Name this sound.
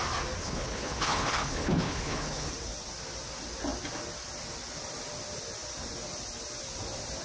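wire draw plate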